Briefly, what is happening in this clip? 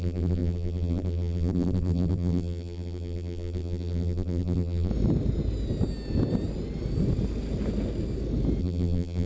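Steady low rumble of a fishing boat's engine mixed with wind buffeting the microphone, with a faint high whine that dips and rises in pitch.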